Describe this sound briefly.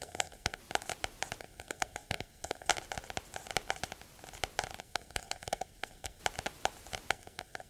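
Long acrylic fingernails tapping and scratching rapidly on a paper-wrapped gold leaf packet right at the microphone. The result is a fast, irregular patter of small clicks.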